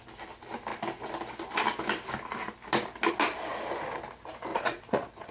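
Plastic and cardboard packaging being handled and pulled apart: irregular crinkling and rustling with a run of sharp crackles, loudest a little past the middle, as a statue is slid out of its box in a clear plastic bag.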